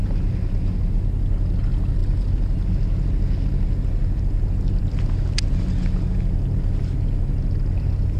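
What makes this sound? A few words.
boat engine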